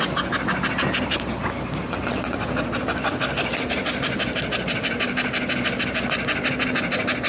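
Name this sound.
dog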